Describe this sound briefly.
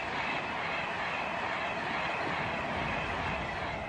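Class 390 Pendolino electric express passing close at speed: a loud rush of wheel and air noise with clickety-clack over the rail joints.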